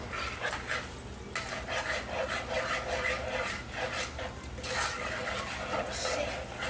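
Gravy being stirred hard in a metal saucepan, a run of quick, irregular scraping strokes against the pan as added liquid is worked in to thin the too-thick gravy.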